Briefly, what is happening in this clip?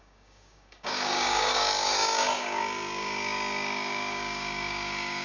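A few light clicks and knocks as a capsule is loaded into a Nespresso Pixie capsule machine.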